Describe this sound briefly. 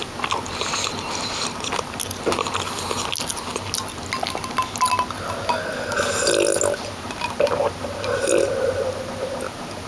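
Close-up chewing of a mouthful of crispy breaded fish stick.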